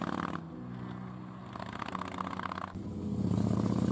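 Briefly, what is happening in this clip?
Motorcycle engine under way.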